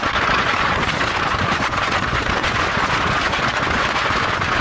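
A vehicle driving through a road tunnel, heard from inside the cab: steady road and engine noise with a dense crackling rattle.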